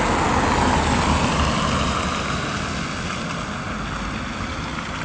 Sound effects > Vehicles
car rain 13
rain, vehicle, car